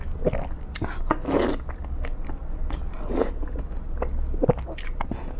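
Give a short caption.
Close-miked chewing of soft braised pork belly and rice, with irregular wet mouth smacks and clicks and a steady low hum underneath.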